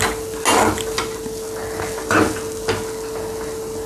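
A steel spoon scraping and knocking against a metal pan as dry grated raw banana and coconut is stirred: a handful of short scrapes spread through, over a faint steady hum.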